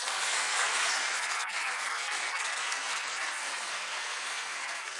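Large audience applauding, swelling within the first second and slowly easing off.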